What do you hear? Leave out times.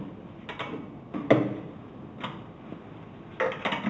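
Irregular metallic clicks and clinks, some in quick clusters, as nuts are fitted and tightened by hand and spanner on the tie rods of a stainless-steel GEA Hilge CONTRA Bloc pump casing.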